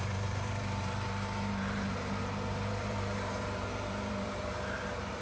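A steady low hum, even throughout, slightly louder from just after the start.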